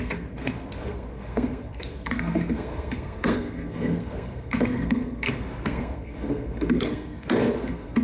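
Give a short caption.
Irregular plastic clicks, taps and knocks from handling a 12 V lead-acid car battery: pliers and fingers working its yellow plastic vent caps loose and pulling them out of the cells. A faint low hum sits underneath.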